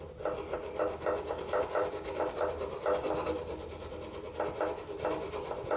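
Thin points file scraping back and forth between a magneto's contact-breaker points, in short strokes at about four a second with a faint metallic ring. The strokes pause for about a second just after the middle, then start again. It is filing corrosion off the top point.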